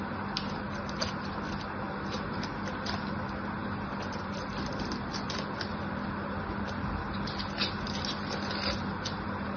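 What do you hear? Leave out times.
Craft knife blade scraping and slicing into a dry bar of soap: a continuous crisp crackle of many small cuts as thin flakes and shavings come away.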